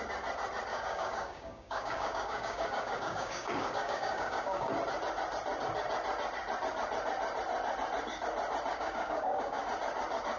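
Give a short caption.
Spirit box sweeping through radio stations: a steady rush of static with a fast, even flutter.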